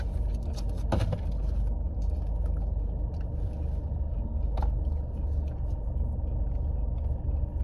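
Steady low hum of a car heard from inside the cabin, with a few small clicks and scrapes of a plastic fork and plastic food cup being handled, the sharpest click about a second in.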